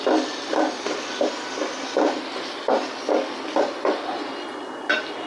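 Wooden spatula stirring diced potatoes and tomatoes frying in oil in a metal pot: about a dozen irregular knocks and scrapes of the spatula against the pot over a faint steady sizzle.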